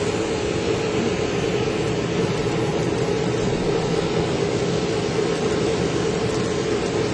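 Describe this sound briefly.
N scale model freight trains running on the layout: a steady hum of locomotive motors and wheels on the track under an even hiss, with no change in level.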